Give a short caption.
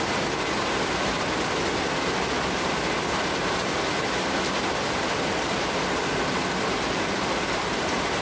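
Heavy rain pouring steadily onto standing floodwater and wet ground.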